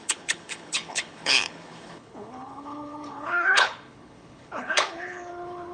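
A quick run of sharp smacking clicks, then a tabby cat yowling twice in protest at being kissed: two long drawn-out calls, the first rising in pitch.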